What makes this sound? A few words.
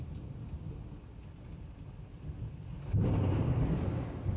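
thunderstorm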